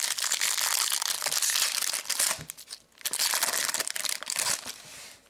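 Foil wrapper of a trading-card pack crinkling as it is torn open by hand, in two long stretches with a short lull about halfway through.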